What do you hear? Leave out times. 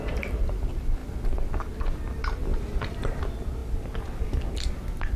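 Close-miked chewing and wet mouth sounds of someone eating soft Indian sweets, with irregular sharp clicks.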